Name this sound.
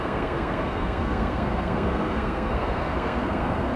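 jet airliner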